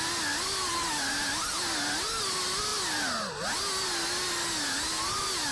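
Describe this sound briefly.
FPV quadcopter's electric motors and propellers whining, the pitch rising and falling constantly with the throttle.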